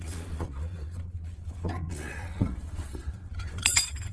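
Light metallic clicks and knocks from hand tools and brake caliper parts being handled, with a sharper cluster of ringing metal clinks near the end, over a steady low rumble.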